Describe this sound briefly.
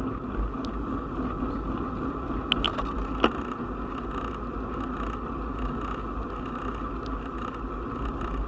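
Bicycle rolling on asphalt, heard through a bike-mounted camera: a steady hum of tyre and wind noise that grows gradually louder.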